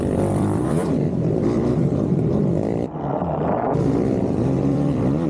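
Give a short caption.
Motor vehicle engine revving up and down over and over, its pitch rising and falling. The sound breaks off abruptly a few times where the track is spliced.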